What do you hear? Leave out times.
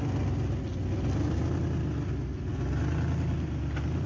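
Dodge Ram 1500 pickup's engine running as the truck drives slowly, a steady low rumble.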